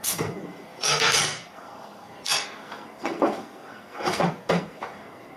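A glass beer bottle being uncapped and handled: about six separate clinks and knocks of glass and metal, spaced out, with the sharpest near a second in.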